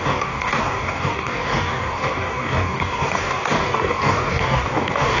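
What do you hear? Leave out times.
Microphone handling noise: scattered irregular clicks and rustling over a steady hiss, as the phone or its earphone mic shifts and rubs while held.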